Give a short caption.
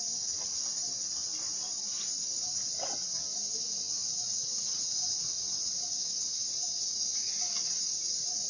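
Steady high-pitched drone of an insect chorus, such as cicadas or crickets.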